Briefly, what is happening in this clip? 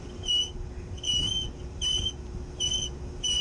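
Dry, stiff fan shaft of a small belt-driven Marley cooling tower squealing as the blade and pulley are turned by hand.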